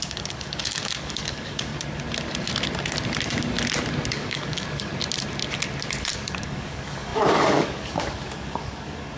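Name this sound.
packing machine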